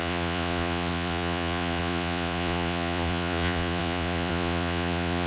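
Steady hum and hiss inside an automated airport train car, with one brief click about three and a half seconds in.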